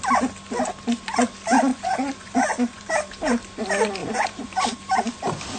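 Labradoodle puppies making a quick run of short, pitched calls, a few a second, while feeding at a milk dish; the calls stop about five and a half seconds in.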